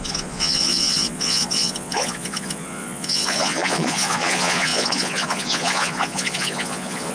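Hooked white bass splashing and thrashing at the water's surface as it is reeled in beside a kayak, with the loudest splash about four seconds in and a run of smaller splashes after it.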